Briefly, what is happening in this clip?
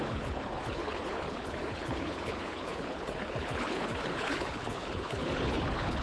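River current rushing over a riffle, a steady watery noise.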